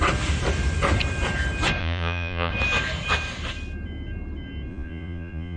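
Steam-hauled train running, with a regular sharp beat about two times a second over a hiss. At about three and a half seconds in, the sound changes abruptly: the beat and hiss drop out and steady tones with repeating notes carry on.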